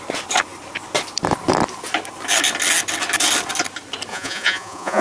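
Hands working a metal motorcycle handguard against the handlebar: scattered clicks, two sharp knocks about one and a half seconds in, then about a second of scraping and rubbing.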